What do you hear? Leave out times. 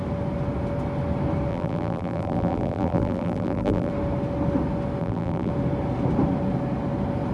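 Interior running sound of a JR Shikoku 8000 series tilting electric train under way: a steady rolling rumble with a constant hum from its Toshiba GTO VVVF traction equipment.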